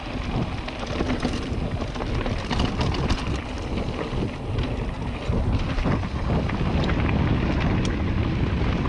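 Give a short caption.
Mountain bike rolling fast down a dirt forest trail: tyres crackling over dirt and leaves, the bike rattling and knocking over bumps, and wind buffeting the microphone.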